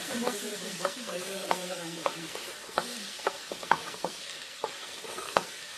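A ladle stirring diced food in a stainless steel pot over a wood fire, knocking and scraping irregularly against the metal, over a steady sizzle from the pot.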